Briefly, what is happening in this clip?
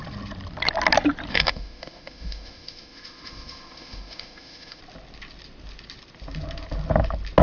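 Underwater water movement and handling knocks heard through a camera's waterproof housing, a low rumble broken by several louder splashy bursts.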